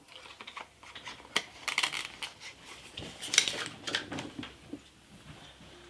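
Small glass dropper bottle and its paper box being handled and set down on a desk: scattered sharp clinks and clicks with some rustling, the loudest clink about three and a half seconds in, dying away near the end.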